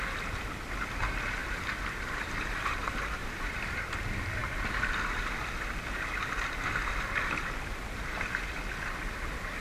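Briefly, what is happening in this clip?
Sea water splashing and gurgling around a kayak under paddle.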